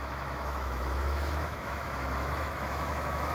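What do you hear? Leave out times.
Deutz-Fahr Agrotron 215 tractor's diesel engine, just started and running steadily.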